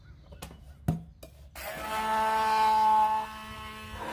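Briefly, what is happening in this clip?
A run of sharp clicks and knocks of kitchen utensils.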